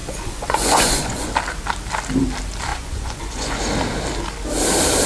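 A person sipping whisky from a glass and tasting it: a faint sip about a second in, then small wet mouth clicks as the whisky is worked around the mouth, and a breathy exhale near the end.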